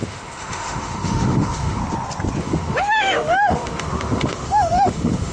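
A horse whinnying: a wavering, high call about two and a half seconds in, then a shorter one about four and a half seconds in, over a low rumble.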